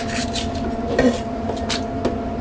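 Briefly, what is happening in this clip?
Scattered knocks and rustles of food preparation at a kitchen counter.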